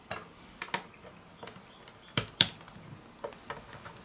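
Small plastic Lego pieces clicking as they are handled and snapped together, the rocket being fitted onto the truck. A scatter of light clicks, with two sharper snaps a little past halfway.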